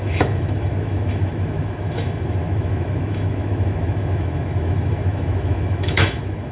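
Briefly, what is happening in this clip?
Chef's knife slicing a green bell pepper on a wooden cutting board: scattered sharp taps of the blade on the board.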